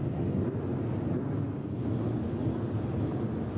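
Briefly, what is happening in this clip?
Car engine idling, a loud, steady rumble echoing in a large hall.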